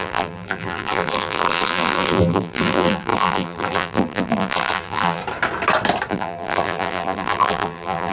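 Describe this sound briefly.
A homemade chain-reaction contraption running: balls and marbles rolling down taped cardboard and toilet-paper-tube ramps, with cups, CDs and cans knocking and falling. It gives a long string of small clicks, knocks and rattles, with several louder clattering bursts.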